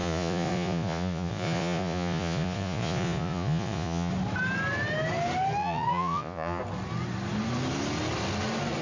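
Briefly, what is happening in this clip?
Several demolition derby cars' engines running and revving together.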